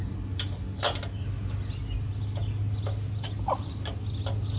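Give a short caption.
Steel combination wrench clicking and clinking against a rusted nut as it is worked loose, with irregular light metal taps.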